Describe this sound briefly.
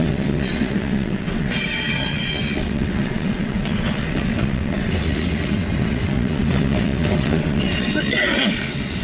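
Pan Am Railways freight train 23K's intermodal cars rolling past: a steady low rumble of steel wheels on the rails.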